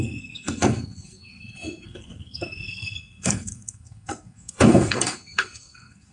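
Metal clicks and knocks as the upper socket end of a Lexus ES330 gas hood strut is worked loose and pulled off the hood's ball stud. The loudest, sharpest knock comes about four and a half seconds in.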